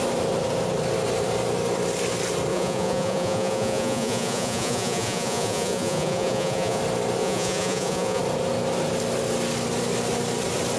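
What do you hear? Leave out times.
Ski boat's engine running steadily at towing speed, pulling a slalom water skier, over a steady rush of wind and water.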